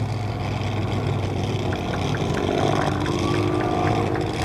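AH-64D Apache Longbow attack helicopter in flight: its main rotor and twin turboshaft engines give a steady low drone while it banks and reverses direction.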